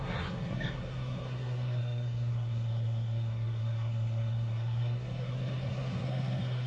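Vehicle engine running steadily with a constant low hum.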